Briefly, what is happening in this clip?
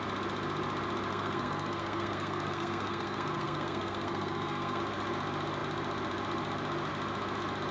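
Film projector running.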